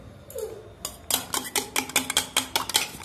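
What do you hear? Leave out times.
Eggs being beaten in a stainless steel tumbler.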